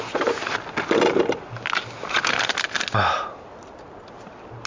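Light clicks and taps of metal chopsticks and dishes as food is picked up and eaten, busy for about three seconds, then only a few faint clicks.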